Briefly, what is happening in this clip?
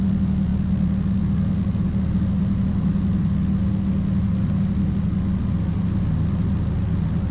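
Ikarus C42 microlight's Rotax 912 flat-four engine and propeller droning steadily in flight, holding one even pitch throughout.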